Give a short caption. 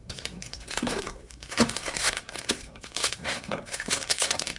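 Paper and packaging crinkling and rustling in irregular spurts as products are packed back into a cardboard gift box, with short pauses between handfuls.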